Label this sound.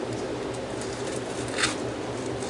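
sandpaper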